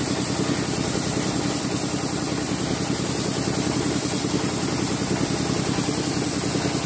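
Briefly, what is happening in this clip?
Wet sandblasting machine running.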